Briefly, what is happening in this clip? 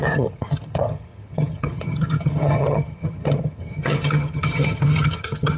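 A pot clinking and scraping against an oven shelf.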